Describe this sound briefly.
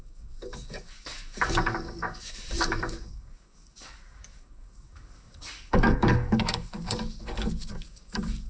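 Irregular metal clinks, knocks and rubbing as a mini lathe's three-jaw chuck and its steel jaws are handled and turned by hand, with a few louder knocks against the bench.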